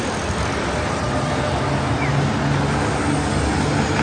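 City street noise with a motor vehicle close by; a low, steady engine hum comes in about a second in and holds.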